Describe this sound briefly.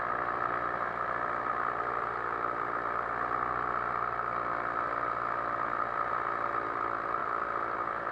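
Powered paraglider's backpack engine and propeller running steadily in flight.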